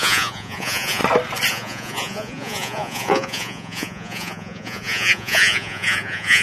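Footsteps crunching on loose gravel and dirt, about two steps a second, with a sharp knock about two and a half seconds in that is the loudest sound.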